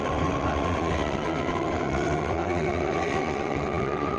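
BART train running out of an underground station, a steady rumble of wheels on rail with a high steady whine over it. The sound cuts out for an instant near the end, then a train's rumble picks up again.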